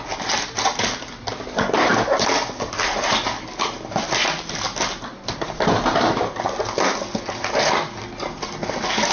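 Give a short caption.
Trading-card box and packs being opened and handled by hand: irregular clicks, rustling and crinkling of cardboard and wrappers, with a sharper knock now and then.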